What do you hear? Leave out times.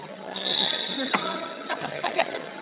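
Players and spectators talking in a large echoing gym.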